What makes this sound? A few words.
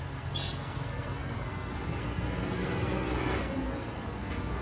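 engine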